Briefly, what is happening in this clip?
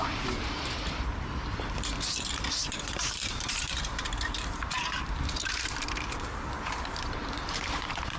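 Loop Colors aerosol spray paint can hissing in many short bursts as lines are sprayed.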